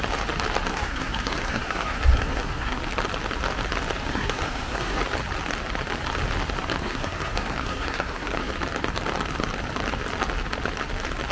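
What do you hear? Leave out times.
Steady rain falling.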